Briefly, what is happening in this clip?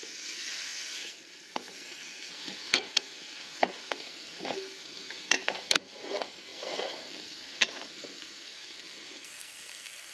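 Steak sizzling in a non-stick frying pan on a grill over a wood fire.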